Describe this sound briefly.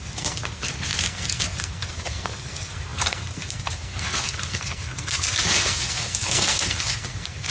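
Footsteps crunching through dry leaves and brush.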